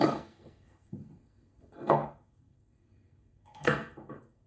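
Brass vane pump and stainless steel fittings being handled and set down on a wooden bench: a scraping rub at the start, then a few knocks, the sharpest about two and three and a half seconds in.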